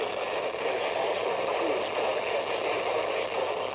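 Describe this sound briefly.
Midland WR120 weather radio tuned to 162.550 MHz, playing a NOAA Weather Radio broadcast through its small speaker: a voice heavy with static and hiss, steady throughout.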